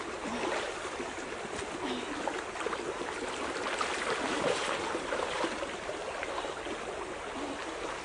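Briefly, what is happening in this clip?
Shallow stream flowing steadily.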